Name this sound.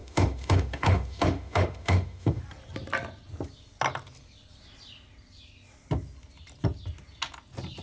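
wood knocking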